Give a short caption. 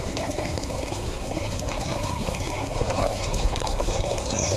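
Water running and trickling steadily through a hydroponic growing system, circulated by its pump.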